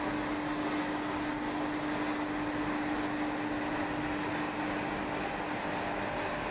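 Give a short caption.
Machinery of a stalk and straw pellet production line running: a steady mechanical drone with a strong, even hum.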